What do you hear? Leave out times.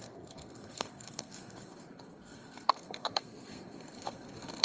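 Irregular sharp metal clicks, a couple of dozen of them, from a hex key being turned in short strokes to tighten a threaded gauge rod against the rail.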